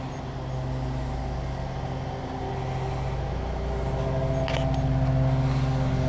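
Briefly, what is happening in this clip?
A steady low mechanical hum, like a motor or fan running, with a couple of short clicks.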